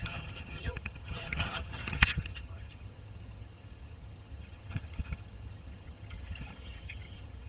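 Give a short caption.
Water sloshing and gurgling around a camera dipped below the surface, with irregular bursts of muffled, bubbly underwater noise and low rumble.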